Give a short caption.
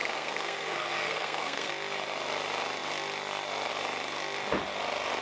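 Electric motor and the generator coupled to its shaft running steadily on mains power: a constant whirring hum.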